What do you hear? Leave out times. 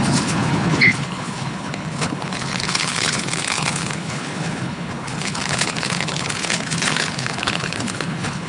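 Kitchen background: a steady low hum with a few sharp clicks and knocks of utensils and squeeze bottles on the counter.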